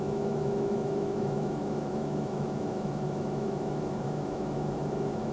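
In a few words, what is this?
hum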